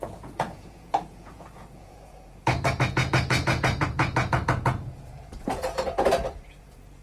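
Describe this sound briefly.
Potato masher knocking against a pan while boiled celeriac is mashed. There are scattered knocks.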